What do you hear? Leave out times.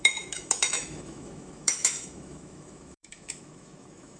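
Steel kitchen utensils clinking and scraping in short, irregular bursts against a steel mixer jar.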